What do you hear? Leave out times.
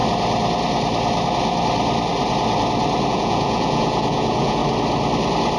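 A machine engine or motor running steadily at one speed, a constant drone with a fast, even buzz.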